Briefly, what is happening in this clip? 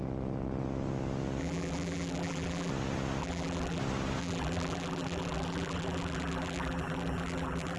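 Biplane engine and propeller running with a steady, many-toned drone in flight, heard from out on the wing.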